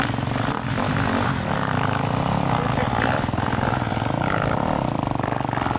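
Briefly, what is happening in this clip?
KTM four-stroke dirt bike engine running at a fairly steady pitch while the bike climbs a steep dirt track.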